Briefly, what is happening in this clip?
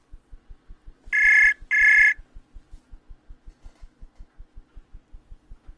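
Outgoing ringing tone of a web-browser voice call, waiting to be answered.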